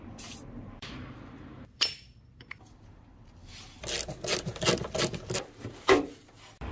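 Aerosol penetrating spray hissing in short squirts onto an exhaust oxygen sensor, then a sharp click and a run of ratchet wrench clicks as the sensor is loosened from the exhaust pipe.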